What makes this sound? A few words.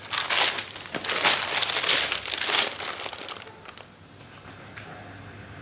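newspaper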